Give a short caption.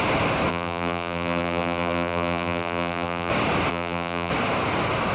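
Strong wind rushing steadily through tall evergreen and bare trees during a winter windstorm's high winds.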